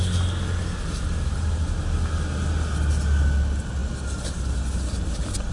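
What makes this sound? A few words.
cement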